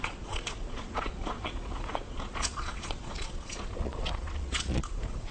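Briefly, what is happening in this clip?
Close-miked biting and chewing of grilled skewered sausage, heard as a dense run of small mouth clicks throughout.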